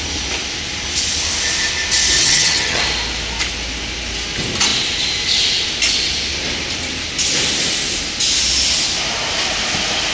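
Automatic ceiling-board packaging line machinery running: a steady low hum with several short hissing bursts and a couple of sharp clanks.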